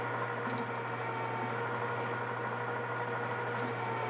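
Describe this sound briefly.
13x40 metal lathe running with a steady whine and hum while a bevel is machined on the inside edge of a bushing sleeve.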